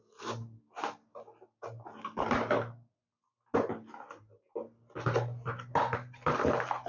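Cardboard kit box being handled and its sealed end flap picked open: a string of short scrapes and rustles of cardboard and fingers, busier in the last couple of seconds.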